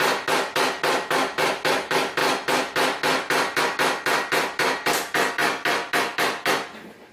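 Hammer tapping a paintless-dent-repair knockdown punch against a car fender's sheet metal, quick even taps about five a second, each with a short metallic ring; the tapping stops about six and a half seconds in. The taps knock down the raised ridge and edges of a dent so they become smooth.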